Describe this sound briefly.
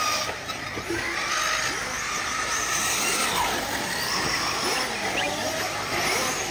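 Several small nitro engines of 1/8-scale RC truggies racing together, their overlapping pitches rising and falling as each revs up and lets off.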